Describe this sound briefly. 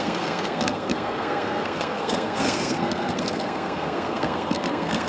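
A ridable miniature steam railway train running on its track: a steady rumble of steel wheels on rail.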